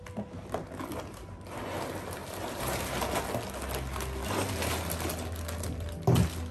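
Plastic bags of Lego pieces crinkling and rustling as they are tipped out of the box and handled, with one loud thump about six seconds in.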